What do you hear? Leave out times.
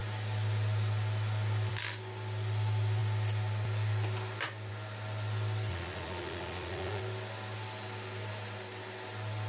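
A steady low hum, with a few sharp little clicks and taps as the microdrive's small metal parts are handled.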